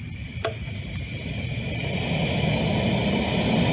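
A pot of water heating on a camp stove: the burner's steady hiss and rumble, growing louder as it goes, with one sharp click about half a second in.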